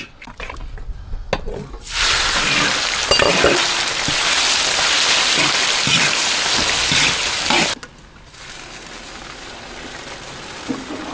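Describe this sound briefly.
Pork belly chunks sizzling in hot caramelised rock sugar and oil in a large iron wok, stirred with a metal ladle that scrapes and knocks on the pan.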